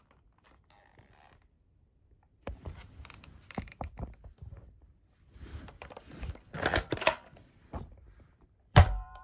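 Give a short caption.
Plastic pump-action Nerf dart blaster being handled and fired.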